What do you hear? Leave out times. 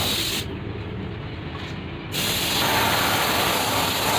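Compressed-air paint spray gun hissing as it sprays paint onto car bodywork.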